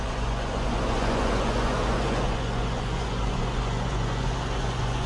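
Steady background noise with a low, even hum underneath and no distinct events: room tone.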